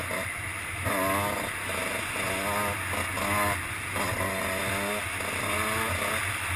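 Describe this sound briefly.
Dirt bike engine heard from the rider's helmet camera, its pitch rising and falling over and over as the rider accelerates and backs off along the trail.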